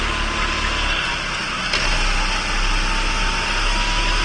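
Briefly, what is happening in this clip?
Electric go-kart's drive motor whining at racing speed under rushing wind and tyre noise. The whine rises in pitch as the kart speeds up and dips each time it slows for a corner, several times over.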